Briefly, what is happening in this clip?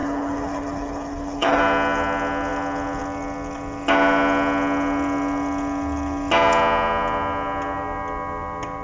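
Junghans keyhole wall clock striking twelve.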